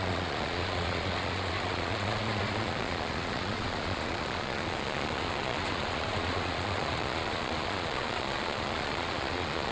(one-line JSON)
{"title": "福南橋, Nanzhuang Township - stream sound", "date": "2017-09-15 09:17:00", "description": "stream, On the bridge, Lawn mower, Binaural recordings, Sony PCM D100+ Soundman OKM II", "latitude": "24.58", "longitude": "120.99", "altitude": "255", "timezone": "Asia/Taipei"}